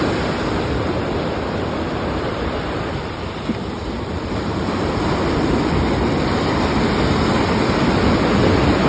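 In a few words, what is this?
ocean waves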